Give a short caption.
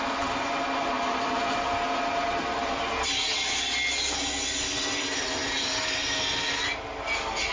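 Heavy machinery running steadily.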